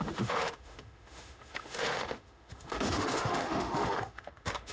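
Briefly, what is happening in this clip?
Metal hand tools, sockets and ratchets, clattering and clinking in plastic toolboxes as someone rummages through them, in a string of irregular bursts.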